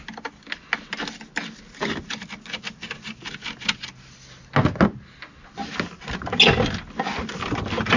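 Irregular clicks, taps and rattles of hands and tools working at a truck's air intake, loosening the hose clamp and pulling the air filter off, with a cluster of louder knocks about four seconds in and more toward the end.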